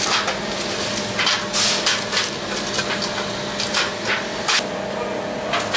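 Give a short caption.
Bakery workroom noise.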